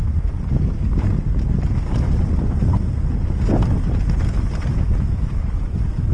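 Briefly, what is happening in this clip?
Wind buffeting the microphone in a heavy, continuous low rumble, with the irregular knocks and rattles of a Norco Aurum downhill mountain bike riding fast over a rough, rooty and rocky trail.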